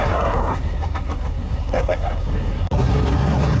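Semi-truck's diesel engine rumbling, heard from inside the cab, with laughter and voices over it. About three seconds in, the sound breaks off for an instant and the engine rumble comes back louder.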